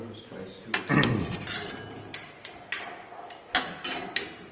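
Steel spoons clinking and scraping on stainless-steel thali plates at metal tables, with several sharp metallic clinks that ring briefly.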